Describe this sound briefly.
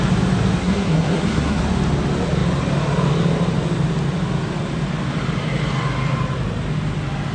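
Steady low mechanical drone of an engine running, even in level throughout.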